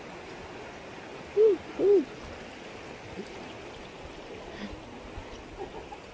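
Two short hooting calls about half a second apart, each rising then falling in pitch, over a steady background rush.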